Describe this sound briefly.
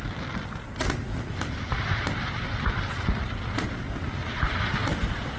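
Fireworks display.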